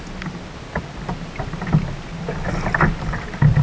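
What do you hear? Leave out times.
Water slapping and splashing against a plastic fishing kayak's hull, picked up by a camera mounted close to the waterline, with repeated sharp knocks and taps.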